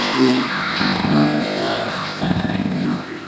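Trials motorcycle engine revving under load as the bike climbs out of a stream up a muddy bank. The revs dip and climb twice, then drop back lower near the end.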